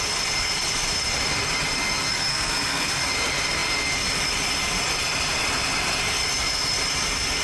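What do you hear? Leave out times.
Jet aircraft engines running on an aircraft carrier flight deck: a continuous rushing noise with steady high-pitched whines.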